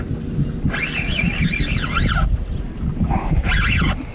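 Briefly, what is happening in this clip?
Birds calling in several short bursts of high, rapidly wavering notes over a steady low rumble of wind on the microphone.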